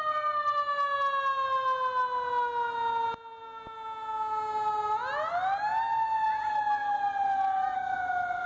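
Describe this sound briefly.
Fire engine siren wailing loudly.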